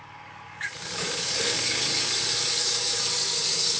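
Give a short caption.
Wood-Mizer LT35 band sawmill running steadily.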